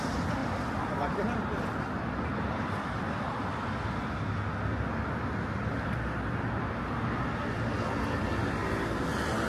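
Steady city road traffic noise from cars running along the street, with a low engine hum joining about halfway through.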